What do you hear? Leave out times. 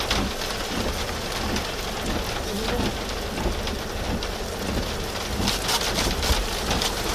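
Rain pattering on a car.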